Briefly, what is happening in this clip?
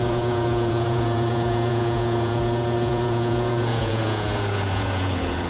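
Mini pocket bike's small two-stroke engine, running on a new carburetor.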